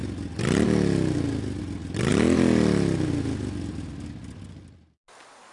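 Motorcycle engine revved twice, the pitch climbing sharply with each blip of the throttle and then falling away slowly as the revs drop, until the sound cuts off suddenly about five seconds in.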